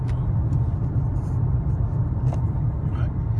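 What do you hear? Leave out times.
Steady low rumble of a car driving along, engine and tyre noise heard from inside the cabin, with a few faint clicks.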